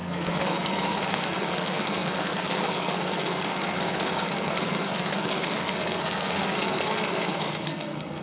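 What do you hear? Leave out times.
A 1942 Giddings & Lewis Model 25 horizontal boring machine running with a steady motor hum.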